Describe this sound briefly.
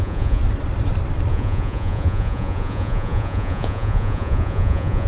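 City street traffic heard from a moving bicycle: cars passing close by in the adjacent lane, their tyre and engine noise swelling and fading, over a steady low rumble of wind on the microphone.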